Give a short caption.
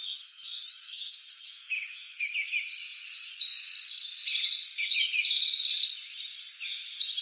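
Birds chirping and trilling, many overlapping calls and fast trills that swell and fade.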